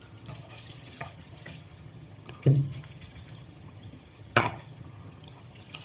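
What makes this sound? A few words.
spoon and bowl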